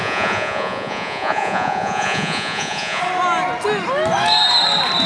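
Basketball being dribbled on a gym's hardwood court, with sneakers squeaking and players and spectators calling out in a large echoing hall. A steady high whistle, a referee's, sounds for about a second near the end.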